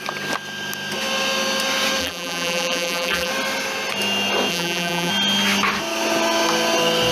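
Anet A8 3D printer's stepper motors whining as the print head and bed move at the start of a print. The tones jump to a new pitch with each move, with a few light clicks.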